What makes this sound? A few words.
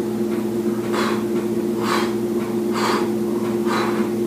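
breathing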